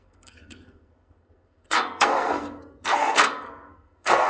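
Tractor diesel engine cranked by its starter motor, which is energised directly across the solenoid terminals with a screwdriver. After a couple of light clicks it turns over slowly in three heavy strokes about a second apart and does not fire. The starter is labouring, which the mechanic puts down to the starter taking too much load, or possibly a weak battery.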